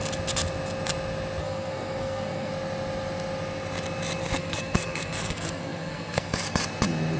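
Surgical instruments clicking and scraping in an operating room, over a steady electrical hum. A voice is heard briefly near the end.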